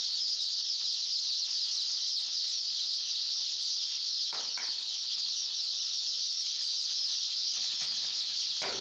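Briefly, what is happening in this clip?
Hundreds of young chicks in a brooder shed peeping all together in a dense, unbroken high chorus.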